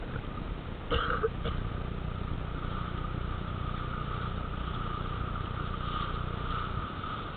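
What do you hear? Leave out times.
Sea Ray 200SR motorboat running steadily while towing, heard from the towed banana behind it, with water and wind noise.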